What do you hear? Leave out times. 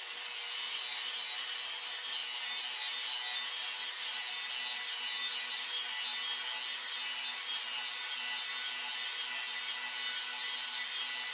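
Electric angle grinder with a stone grinding disc running and grinding the rough edges off a piece of metal: a steady loud grinding hiss over a constant motor whine.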